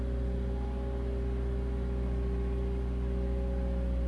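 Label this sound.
skid steer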